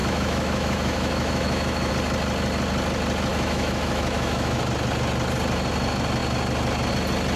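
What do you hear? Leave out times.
A vehicle's engine idling steadily, with a thin, steady high tone above it.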